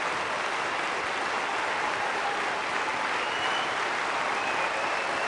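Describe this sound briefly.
A large audience applauding steadily, many hands clapping at once, with scattered voices cheering over the clapping.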